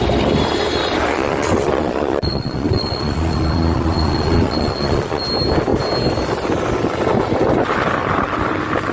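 Road noise from riding on a moving scooter through traffic: wind past the microphone, the scooter's engine and other vehicles passing close by.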